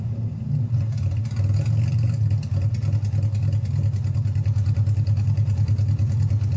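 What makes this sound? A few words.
car exhaust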